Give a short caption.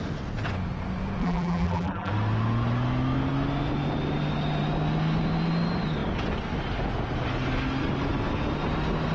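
Steady wind and road rush on a Honda Gold Wing F6B touring motorcycle at highway speed.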